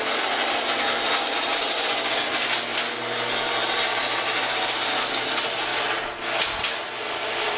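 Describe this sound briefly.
Electric-hydraulic pump motor of a vehicle lift running with a steady low hum as the lift raises an SUV, with scattered sharp metallic clicks and clanks from the lift.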